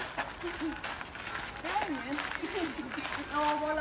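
Several women's voices calling out and chattering, with a held voiced note near the end, over faint scuffs of shoes on gravel.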